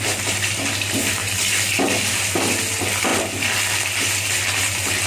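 Minced meat and garlic sizzling in oil in a steel wok while a wooden spatula stirs them, scraping and knocking against the pan. A few louder scrapes come in the middle.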